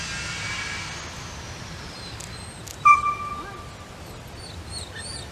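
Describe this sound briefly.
Distant aircraft engine drone.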